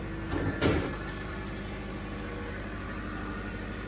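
Steady machinery drone in a ship's bow engine room, with a single sharp knock about half a second in, just after a smaller one, as a metal panel is handled.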